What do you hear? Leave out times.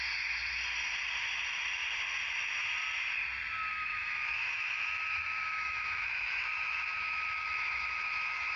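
Sound decoder of an HO-scale REE Models SNCF BB 67300 diesel locomotive playing its diesel engine sound through the model's small speaker.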